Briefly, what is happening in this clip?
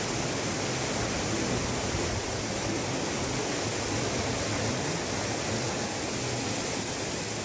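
Water jets of a splash pad spraying: a steady, even hiss.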